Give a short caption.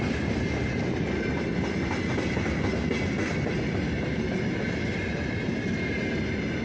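Freight train of open gondola wagons rolling past at close range: a steady rumble of wheels on rail with clickety-clack over the rail joints and a steady high-pitched wheel ring.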